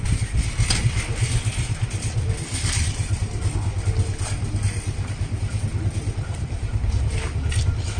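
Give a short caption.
Motorcycle engine running at low revs, a steady low throb, while the bike is ridden slowly along at walking pace.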